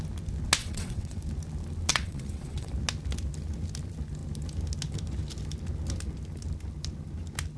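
A fireball's low rumbling burn dying away, with scattered sharp crackles and pops. It fades slowly and cuts off at the end.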